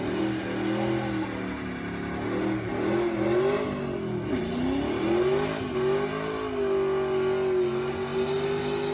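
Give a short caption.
A car engine held at high revs during a burnout, its pitch swinging up and down as the driven tyres spin and smoke.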